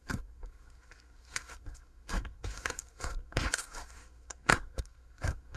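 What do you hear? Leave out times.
Thick pink icee slime being poked, pressed and stretched by hand, giving irregular small sticky clicks and pops, a few of them louder.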